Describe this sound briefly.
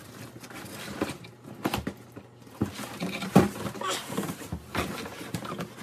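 Cardboard boxes scraping, rustling and knocking in a run of irregular thumps.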